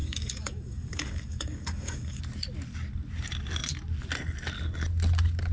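Metal frame poles of a folding camp chair clicking and rattling as they are unfolded and fitted together: irregular sharp clicks and taps, two of them louder about two and a half and three and a half seconds in, over a low steady rumble that grows louder near the end.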